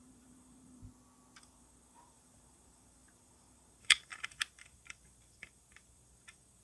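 Hard plastic parts of a 1/24 Tamiya car kit clicking and knocking as they are handled and fitted together. A sharp click about three and a half seconds in is followed by a quick run of lighter clicks over the next two seconds.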